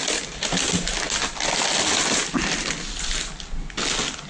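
Clear plastic bag crinkling and rustling as it is pulled off a small turbocharger by hand, in irregular bursts that die down near the end.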